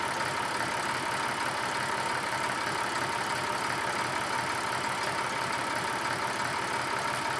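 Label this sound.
tractor engine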